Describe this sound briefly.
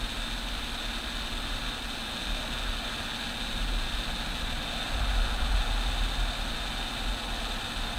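Steady low rumble under a constant hiss.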